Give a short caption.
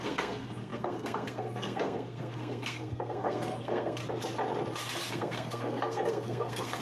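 AMF 82-90XL bowling pinspotter running. A steady motor hum carries through, with irregular rattles and clanks from the mechanism.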